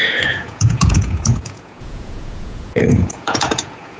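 Computer keyboard keystrokes and clicks, a short run about a second in and another near the end.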